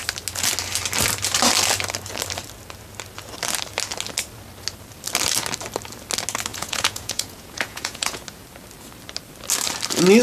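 Thin plastic filter-patch bags crinkling and crackling as petri dishes sealed inside them are handled and turned over, in irregular bursts with the loudest crackle about one and a half seconds in.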